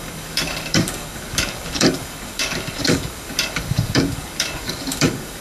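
3D-printed plastic pendulum clock ticking on its anchor escapement, with a sharp tick about once a second and fainter ticks in between.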